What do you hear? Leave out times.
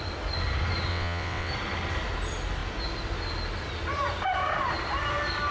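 Steady low rumble of distant road traffic.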